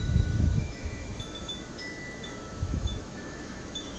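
Wind chimes ringing in a gusty storm wind: scattered high, clear notes at several pitches, each ringing on briefly. Wind rumbles on the microphone, strongest in the first second and again briefly about three seconds in.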